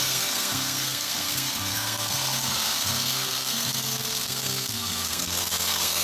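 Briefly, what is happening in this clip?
Batter-coated boneless chicken pieces deep-frying in hot refined oil in a pan.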